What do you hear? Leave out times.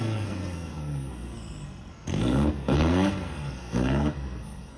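Isuzu D-Max 3.0 turbodiesel pickup pulling away under hard throttle. The engine revs up and drops back in several surges, like gear changes, while the truck blows black diesel smoke.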